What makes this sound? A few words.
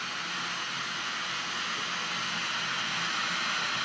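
lighter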